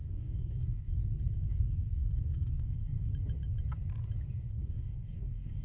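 Deep, heavy rumble that swells to its loudest about one and a half seconds in and slowly eases off, with a few faint light clinks and ticks over it near the middle.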